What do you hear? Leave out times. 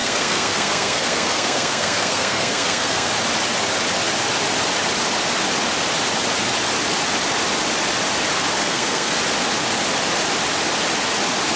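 Fast, shallow river water rushing over boulders in white-water rapids: a loud, steady rush of water.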